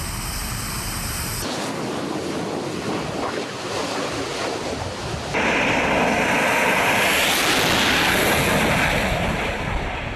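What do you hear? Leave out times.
Military jet aircraft taking off, heard as a dense jet-engine rush across several spliced clips that change abruptly.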